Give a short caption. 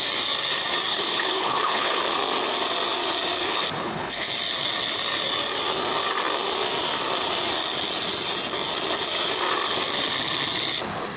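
Chisel cutting a wooden table-leg blank spinning on a simple wood lathe: a continuous rough scraping of steel on wood over the lathe's motor, with many brief breaks as the tool lifts off the wood.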